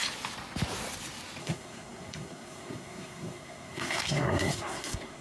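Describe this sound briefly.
A few light clicks of plastic LEGO pieces being handled, and paper rustling as the instruction booklet's pages are turned.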